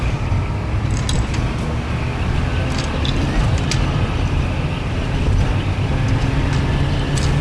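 Steady low rumble, with a few light plastic clicks from the Lego Technic model's steering mechanism as its steering wheel is turned.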